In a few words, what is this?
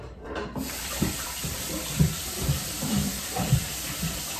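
kitchen faucet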